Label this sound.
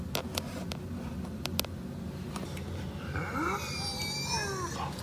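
dog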